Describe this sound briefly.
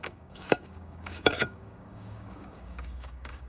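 Kitchen knife cutting through a ripe watermelon wedge.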